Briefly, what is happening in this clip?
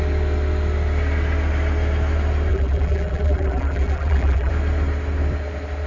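Rollback tow truck's engine running with the PTO engaged to drive the bed hydraulics and winch while a car is let down the bed.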